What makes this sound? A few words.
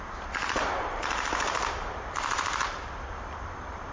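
airsoft gun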